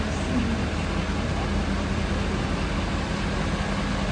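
Pickup truck engine idling with a steady, low hum.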